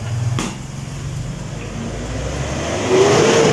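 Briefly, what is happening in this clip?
A motor vehicle going by.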